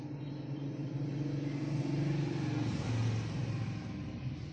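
A vehicle engine running with a steady low hum, its pitch dipping briefly about three seconds in.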